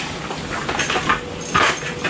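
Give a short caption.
Irregular sharp clicks and knocks.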